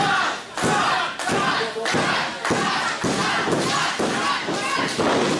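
Repeated heavy thuds of wrestlers striking each other and hitting the ring mat, roughly one a second, over voices in the hall.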